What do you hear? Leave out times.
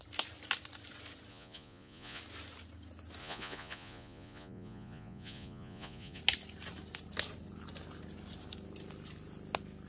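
Footsteps crashing through dry brush, with twigs and branches cracking and snapping underfoot.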